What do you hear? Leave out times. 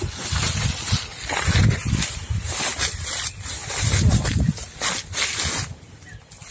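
Footsteps crunching irregularly on dry fallen leaves, with rustling, as someone walks through an orchard.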